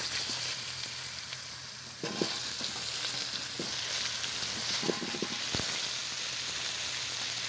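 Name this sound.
frying food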